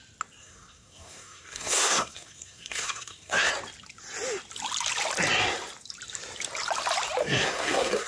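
Floodwater splashing and sloshing as a mountain bike is wheeled and lifted through it, in a series of separate splashes.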